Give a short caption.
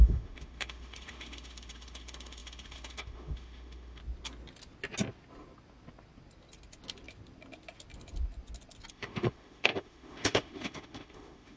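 Small metal parts and hand tools clicking and clinking as the metal chassis rails of a 1/10 RC rock crawler are bolted together with small screws and lock nuts.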